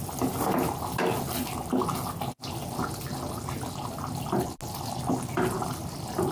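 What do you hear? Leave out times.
Thick creamy chicken karahi gravy simmering and bubbling in a wok.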